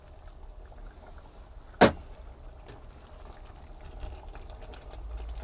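A glass saucepan lid set down on a worktop with one sharp, briefly ringing clink about one and a half seconds in, then a wooden spoon stirring soup in a stainless steel pot, with small scraping clicks.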